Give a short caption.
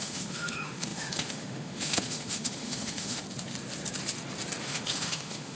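Pyrenean mastiff puppies rustling and crunching through dry leaves and grass as they sniff, dig and walk, with a few short faint chirps early on.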